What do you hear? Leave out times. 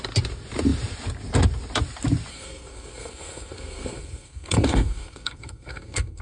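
Hands pushing and pressing an RCD330 Plus head unit into its slot in a Volkswagen Golf Mk5 dashboard: scattered plastic clicks and taps.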